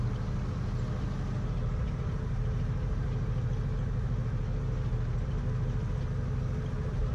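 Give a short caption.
Steyr 964 Turbo tractor's diesel engine running steadily under load while driving a rotary hay rake, heard from inside the tractor cab.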